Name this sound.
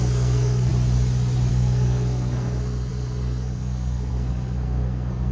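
truck engine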